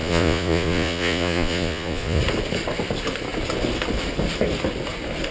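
Hurried footsteps on concrete floors and stairs with the rustle and rattle of worn tactical gear, heard close up as a steady, irregular patter of small knocks over a rustling noise.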